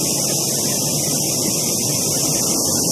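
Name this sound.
waterfall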